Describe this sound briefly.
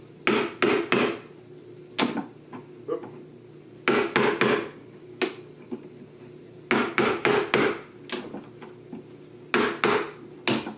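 A wood chisel struck with a hammer, chipping out a hole in a wooden hive top.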